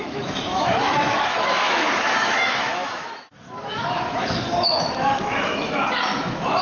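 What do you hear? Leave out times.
Live gym sound from a basketball game: a ball bouncing on a hardwood floor, with crowd and player voices echoing through the hall.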